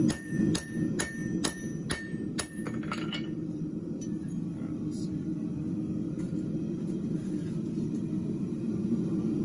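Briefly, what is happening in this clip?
Hammer blows on steel bar over an anvil while forging round bar square.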